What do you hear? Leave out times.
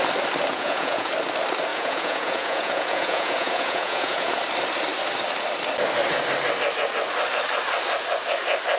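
Model trains running on the layout's track: a steady rumble of wheels and motors on the rails.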